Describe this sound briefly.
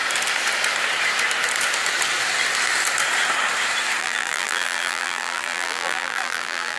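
HO scale model freight train of double-stack container cars rolling past close by.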